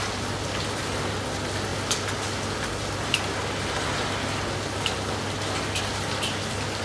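Rain falling steadily, with a few single drops landing close by as sharp ticks over the even hiss.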